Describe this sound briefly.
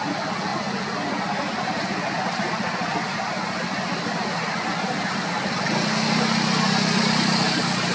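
Steady outdoor background noise.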